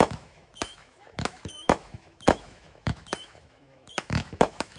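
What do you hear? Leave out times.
Fireworks going off.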